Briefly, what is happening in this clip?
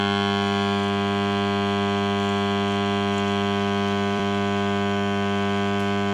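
Modified microwave oven transformer humming steadily under heavy load as its shorted secondary heats a carbon crucible of molten aluminium.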